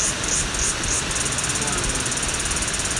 Soundscapes > Nature
Tat Kuang Si Waterfall, Laos (March 24, 2019)
Recording of the Tat Kuang Si Waterfall in Laos. Features the sound of rushing water surrounded by jungle ambiance.
waterfall, Si, Tat, jungle, Kuang, ambient, water, nature, flow, natural, Laos, tropical